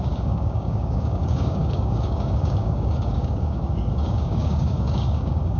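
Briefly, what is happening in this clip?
Scania K230UB bus on the move, heard from inside the saloon: steady low drone of its Scania DC09 five-cylinder diesel with road rumble.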